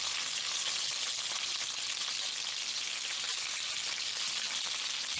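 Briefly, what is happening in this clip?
Whole galunggong (round scad) shallow-frying in hot oil in a wok, giving a steady sizzle.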